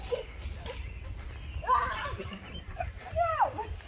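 Wordless cries and yells from people scuffling, with two loud cries that bend up and down in pitch about two seconds and three and a half seconds in, over a steady low rumble.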